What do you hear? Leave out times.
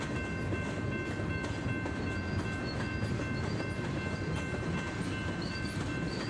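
Freight train's covered hoppers and tank cars rolling past at close range: a loud, steady rumble and clatter of steel wheels on the rails, with a few steady high-pitched tones ringing over it.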